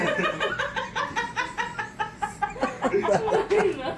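People laughing hard in a fast, even run of ha-ha pulses.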